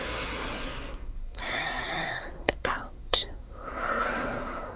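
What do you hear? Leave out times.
Close-up whispering in short phrases with pauses between them, mixed with sharp little clicks and taps from gloved hands handling a stethoscope.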